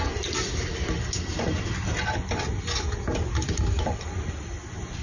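A 3D-printed plastic part being handled and pushed into place against the car's front end: a few scattered light clicks and knocks, the loudest about three and a half seconds in.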